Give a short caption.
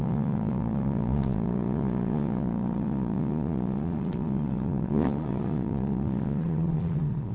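Stage 2 tuned Audi RS6's twin-turbo 4.0-litre V8 with a Milltek exhaust, heard from inside the cabin under hard acceleration.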